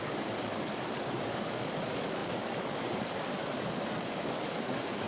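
Steady rush of a shallow, fast-flowing river running over rocks and small cascades.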